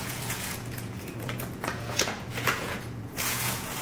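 Eating sounds: chewing of sushi with soft clicks and rustles from chopsticks and food handling, several short bursts over a low steady hum.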